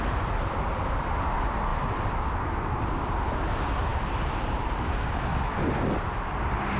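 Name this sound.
wind noise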